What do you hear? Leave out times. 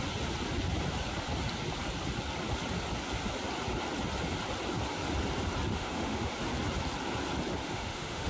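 River water rushing over a stony bed in shallow rapids: a steady noise of flowing water.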